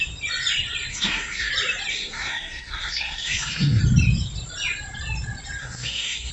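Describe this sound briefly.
Many small birds chirping busily.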